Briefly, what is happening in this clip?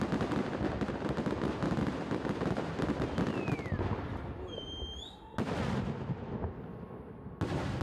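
Fireworks going off.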